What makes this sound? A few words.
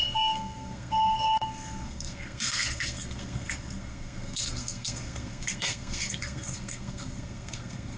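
spoon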